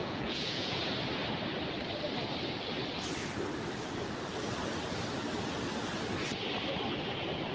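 Small forest waterfall cascading over rocks close by: a loud, steady rush of water whose hiss brightens and dulls a few times.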